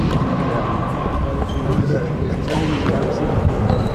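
A handball bouncing on the hardwood court floor, one sharp smack near the end, over low court ambience with faint voices.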